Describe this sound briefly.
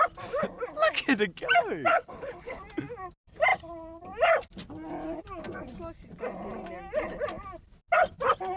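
Small black-and-tan dog barking in sharp, excited yaps again and again, with high whines between the barks, worked up by a hooked fish being reeled in beside the boat.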